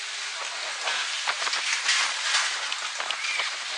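Squall wind and rain hitting a catamaran at sea: a loud, steady rush with many short, sharp crackling hits, the loudest cluster about two seconds in.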